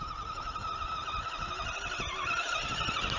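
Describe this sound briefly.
Radio-controlled scale crawler's electric motor and gearbox whining steadily as it drives over stony ground, with rumbling and scattered knocks from the chassis and tyres.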